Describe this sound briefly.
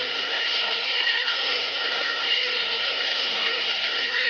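Small electric winch motor whining steadily as it reels in its line, hauling a Sea-Doo personal watercraft off its trailer onto a shop cart.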